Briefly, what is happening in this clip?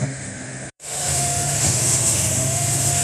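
Steady motor-vehicle engine hum with wind hiss on the microphone.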